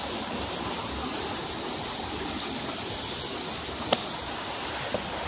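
Steady rush of a shallow rocky stream running over rapids, with a couple of sharp clicks in the second half, the loudest about three and a half seconds in.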